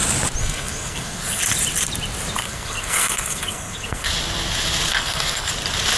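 A metal digging tool knocking and scraping in soil and dry bamboo litter while bamboo shoots are dug out, with one loud thump about half a second in. Short high bird chirps sound over it in the first few seconds.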